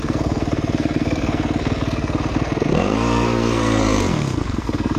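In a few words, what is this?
motorcycle engine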